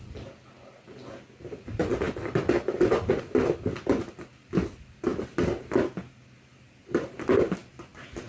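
Puppy chewing and gnawing on something held between its paws, in irregular bursts of short mouthing sounds with pauses between.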